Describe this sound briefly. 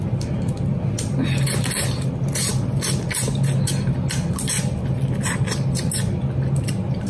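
Crab shells cracking and snapping in quick, irregular clicks as a crab cluster is pulled apart by hand and bitten into, with wet chewing.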